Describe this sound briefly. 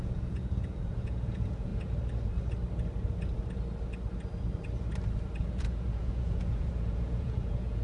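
Car cabin noise while driving on a motorway: a steady low rumble of engine and road.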